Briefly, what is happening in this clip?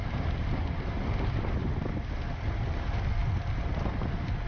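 Wind buffeting the microphone as a steady low rumble with a rushing haze over it and scattered faint clicks.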